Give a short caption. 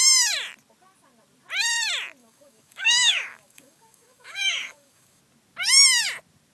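Very young kitten, its eyes just opening, meowing over and over.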